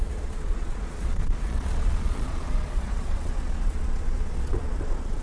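Storm wind buffeting the phone's microphone: a loud, steady low rumble that swells and eases in uneven gusts.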